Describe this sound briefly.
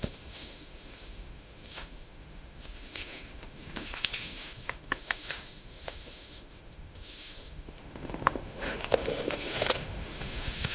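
Paper packaging being handled: the soft paper wrap around a pair of headphones rustles and crinkles as it is peeled away, with small clicks and taps in between.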